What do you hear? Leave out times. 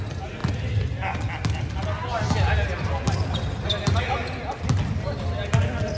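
A basketball being dribbled on a hard indoor court floor.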